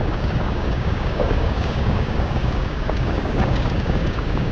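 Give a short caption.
Steady low rumble and rushing noise of a 2020 Toyota 4Runner TRD Off Road driving along a rough dirt trail, with scattered small knocks from the tyres and suspension on the uneven ground.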